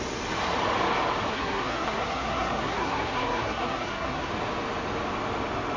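Tunnel car-wash rinse water pouring and spraying over the windshield and roof, heard from inside the truck cab as a steady rushing noise that grows louder about half a second in.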